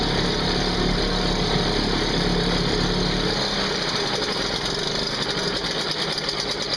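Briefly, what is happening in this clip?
Vintage British Seagull 102 outboard motor, a single-cylinder two-stroke, running steadily in a test barrel with its propeller churning the water.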